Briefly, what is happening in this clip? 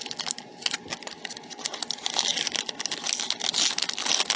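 Foil Pokémon booster pack wrapper being crinkled and torn open by hand.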